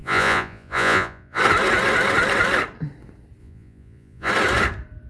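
Small electric sewing machine stitching through thick fleece in four short runs, stopping and starting, the longest about a second and a half, its motor whirring with a wavering pitch.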